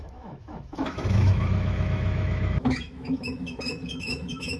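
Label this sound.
truck engine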